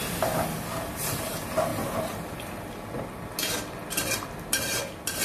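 A spoon stirring mutton curry in a pressure cooker pot as water is poured into the gravy. There are several sharper scrapes against the pot in the last two seconds.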